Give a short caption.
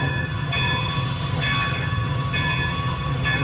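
Locomotive standing at the engine house.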